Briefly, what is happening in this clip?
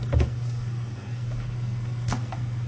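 Computer keyboard keystrokes.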